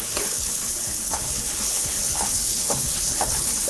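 Ground spice paste with sliced torch ginger, lemongrass and lime leaves sizzling in oil in a nonstick wok. A wooden spatula scrapes and stirs through it in repeated short strokes, about every half second to a second.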